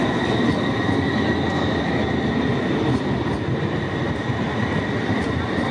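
CAF Urbos 3 low-floor tram running past close by on street track: a continuous rumble of steel wheels on the rails, with a steady high-pitched whine over it.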